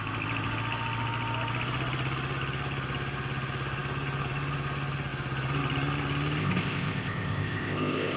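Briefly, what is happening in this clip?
Honda CB750's inline-four engine running as the motorcycle rides at low speed.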